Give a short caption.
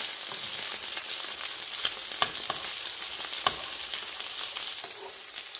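Food sizzling in a hot pan, a steady frying hiss with a few sharp knocks of a utensil against the pan as it is stirred.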